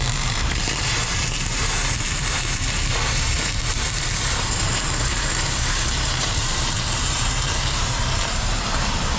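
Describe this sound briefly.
Arc welding on aluminium bulwark side plating: the welding arc sizzling steadily, with no break.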